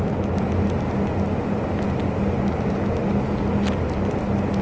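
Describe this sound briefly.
A three-week-old kitten nosing and suckling in a dog's fur.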